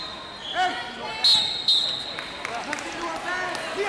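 People shouting beside a wrestling mat in a large hall. Short, steady high-pitched tones cut in twice about one and a half seconds in.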